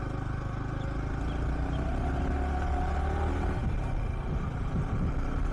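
Yamaha R15M's 155 cc single-cylinder four-stroke engine running while riding, its pitch rising gently for a couple of seconds midway as it gathers speed.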